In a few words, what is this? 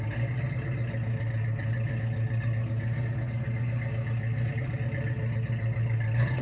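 car engine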